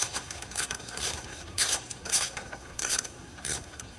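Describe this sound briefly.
Socket ratchet clicking in short, irregular runs as it is swung back and forth to loosen the stock exhaust's top mount bolt with a 12 mm socket.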